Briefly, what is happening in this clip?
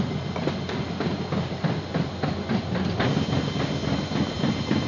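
Cargo rolling over a C-17 Globemaster III's cargo-floor roller tracks.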